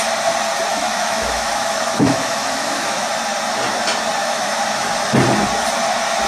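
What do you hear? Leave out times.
Steady airy whir with a faint hum underneath, broken by a few short knocks.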